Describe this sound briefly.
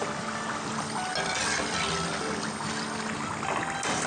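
Metal slotted spoon lifting deep-fried spring rolls out of hot oil onto a plate: a few sharp metal clinks against the pot and plate.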